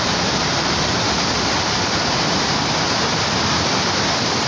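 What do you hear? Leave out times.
Shallow rocky stream rushing over small cascades: a steady, even rush of water that does not change.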